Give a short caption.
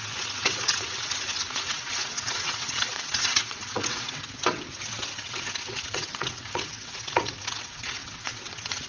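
Beaten eggs with chopped green chillies sizzling in hot oil in a non-stick pan, with a wooden spatula scraping and tapping against the pan as they are scrambled.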